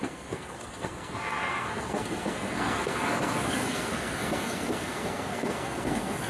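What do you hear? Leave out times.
Stainless-steel electric commuter train passing at speed.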